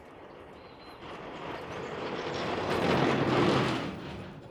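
A vehicle passing close by, swelling to its loudest about three and a half seconds in and then fading quickly.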